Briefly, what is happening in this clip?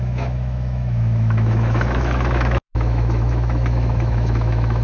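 Heavy diesel engine of earthmoving machinery running steadily with a deep hum.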